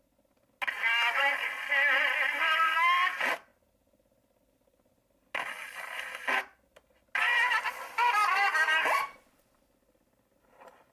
Gramophone, old record player, motor noise, surface static, start stop scratches, pops (2012)
Old, portable gramophone player, motor noise, surface static, various scratches on a 78 record. Sony M10. 2012.
surface-noise, record, gramophone, phonograph, scratch